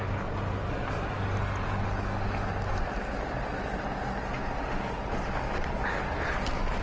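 A wet microfiber wash mitt scrubbing a car's alloy wheel between the spokes, making a steady rubbing and swishing with a few light ticks, over outdoor background noise. A low hum underneath stops about two and a half seconds in.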